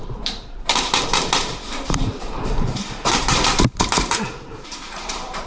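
Airsoft gunfire indoors: bursts of rapid sharp clicks and snaps, one cluster about a second in and a denser one around three to four seconds in.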